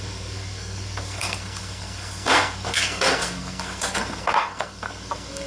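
Cardboard-and-plastic blister toy packaging being handled and swapped in the hands: an irregular run of sharp crinkles and clicks, the loudest a snap about four seconds in, over a steady low hum.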